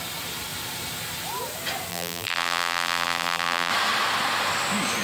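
A loud, steady hiss of rushing air starts abruptly about two seconds in, from the drop tower ride's compressed-air system, while its ride vehicle holds at the top of the tower. People's voices are heard briefly before it and again near the end.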